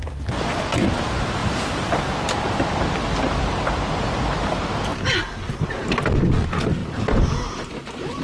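Car doors opening and shutting as people get into a car, with rustling movement between; a sharp thud about half a second in and two loud door slams about five and a half and six and a half seconds in.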